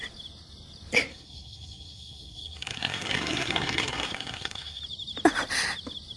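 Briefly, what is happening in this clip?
Night-time insect chirping, a steady high pulsing trill such as crickets make, with a few soft clicks and a brief rustle mixed in.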